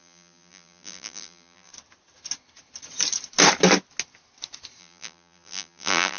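Coiled cables being handled: scattered clicks and a rustle of cable against cable. A sharp clatter of knocks comes about halfway through, and another rustling knock near the end as a coil of TV antenna coax is taken hold of.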